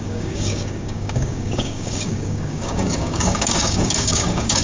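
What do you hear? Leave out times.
Ticket machine paying out change.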